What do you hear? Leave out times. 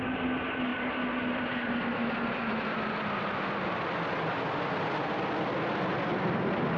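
Loud jet roar from a formation of Eurofighter Typhoon fighters with their twin EJ200 turbofans, passing overhead.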